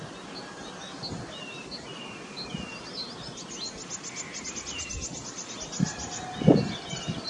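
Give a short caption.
Small birds calling over and over with short, high, down-slurred chirps.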